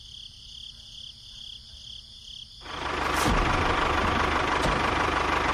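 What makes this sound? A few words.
tractor engine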